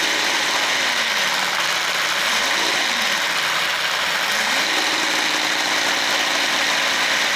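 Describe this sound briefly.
Electric hand mixer running, its beaters whipping egg whites and sugar into meringue in a glass bowl.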